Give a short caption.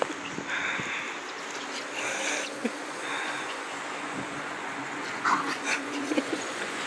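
Yorkshire terriers playing and running on grass, with a few short dog sounds scattered through.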